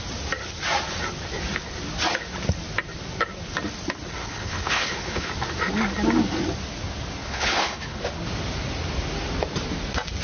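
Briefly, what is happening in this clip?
Food sizzling and frying in a hot pan while it is stirred, with frequent clicks and scrapes of the utensil against the pan.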